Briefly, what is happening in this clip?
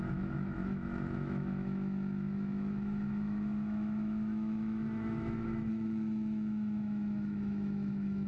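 Car engine running hard under load, heard from inside the cabin, its pitch holding fairly steady.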